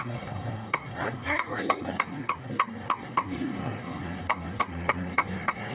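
Cleaver chopping meat on a chopping block: sharp, regular strokes about three a second, with a short pause around the middle.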